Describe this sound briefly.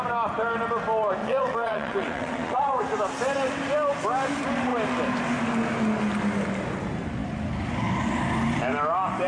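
Street cars racing around an oval track, their engines rising and falling in pitch as they accelerate and lift. A voice talks over it at times.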